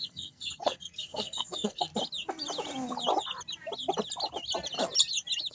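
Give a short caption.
Chicks peeping rapidly and without pause while the hens with them cluck.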